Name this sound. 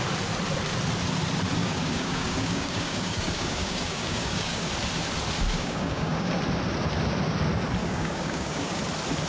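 waterfall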